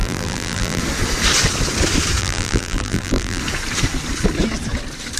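Mountain bike ridden fast down a rough, rocky trail: wind buffeting the microphone over a constant rumble of tyres on stones and roots, with many short rattles and knocks from the bike, and a brief hiss about one and a half seconds in.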